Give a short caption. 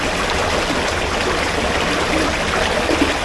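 Steady rushing of river water pouring down a fish ladder, with white water spilling over its steps.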